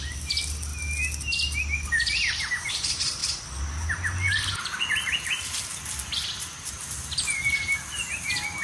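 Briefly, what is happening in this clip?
Small birds chirping and calling over and over.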